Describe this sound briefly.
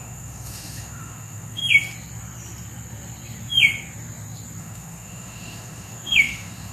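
A bird calling.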